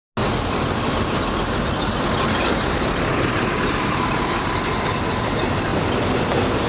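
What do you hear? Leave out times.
Shantui SD16 bulldozer's diesel engine running steadily under load as it pushes soil and rocks.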